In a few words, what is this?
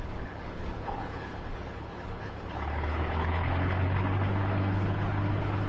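engine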